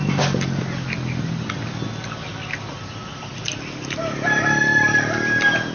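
A rooster crowing once, a drawn-out call lasting over a second, about two-thirds of the way in.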